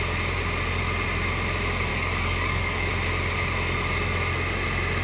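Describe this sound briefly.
SD-1 Minisport light aircraft's engine and propeller droning steadily.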